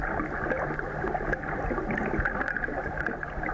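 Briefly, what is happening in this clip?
Steady rushing water noise picked up underwater by a camera.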